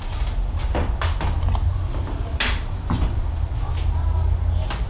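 Footsteps and small knocks on old wooden floorboards, a handful of irregular thuds and creaks with the loudest about halfway through, over a steady low rumble.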